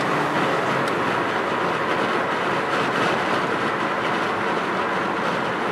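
Lamborghini Aventador Roadster's V12 cruising at low revs, heard from a car following close behind, under a steady rush of tyre and wind noise. The engine's note fades into the noise about a second in.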